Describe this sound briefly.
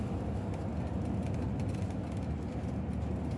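Steady road and engine rumble of a moving vehicle.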